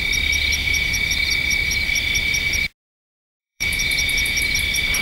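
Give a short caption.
Steady night chorus of calling insects.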